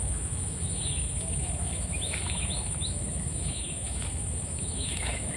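Swamp-forest ambience: a steady high insect drone with scattered short bird chirps over a low rumble, and a single sharp click near the end.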